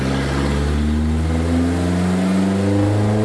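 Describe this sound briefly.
Toyota 4A-GE twin-cam four-cylinder with individual throttle bodies and headers, breathing through two beaten-up straight-through 3-inch mufflers, pulled on a chassis dyno.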